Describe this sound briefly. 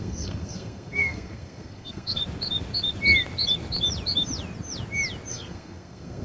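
Small songbirds calling in a winter forest.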